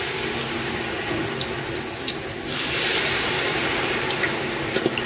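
Battered banana pieces sizzling in hot oil in a wok. The sizzle grows louder about two and a half seconds in. Crickets chirp steadily behind it.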